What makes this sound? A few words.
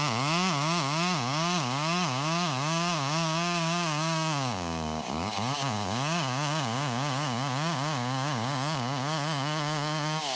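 chainsaw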